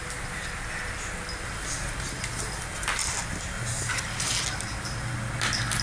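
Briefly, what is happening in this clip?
An Irish Setter puppy tussling with a larger dog lying on a wooden floor: scattered small clicks and scuffs.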